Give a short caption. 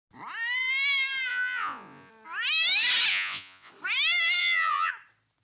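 Domestic cat meowing: five loud, long meows that rise and fall in pitch, with a quieter, lower drawn-out call between the fourth and the fifth.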